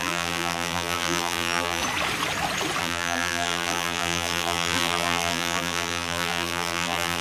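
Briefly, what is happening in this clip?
Steady trickling, bubbling water with fine crackling.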